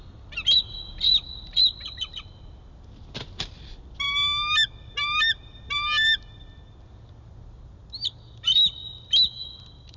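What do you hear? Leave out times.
Bald eagle calling: bursts of high, thin chirping and piping notes in several groups.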